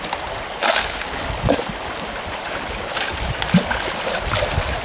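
Gold panning in a tub of stream water: water sloshing as the pan is worked, with two sharp splashes about a second apart near the start, the second louder, and a few small knocks later over the faint trickle of a shallow stream.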